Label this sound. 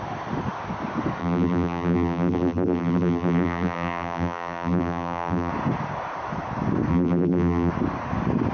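wind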